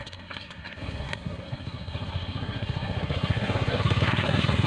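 A small motorcycle engine approaching, its steady pulsing beat growing louder from about a second in and running close by near the end.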